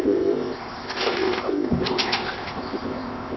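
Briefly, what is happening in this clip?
Domestic pigeons cooing in a loft, a run of low, warbling, repeated coos from several birds.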